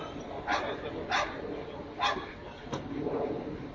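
A dog barking: three short, sharp barks in the first two and a half seconds, with faint voices behind.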